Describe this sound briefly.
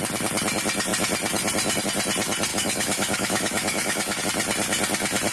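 Harbor Freight 1-inch pneumatic impact wrench hammering continuously on a 3.5-inch rear sprocket nut to break it loose.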